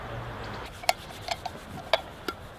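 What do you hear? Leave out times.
Steady low outdoor ambience.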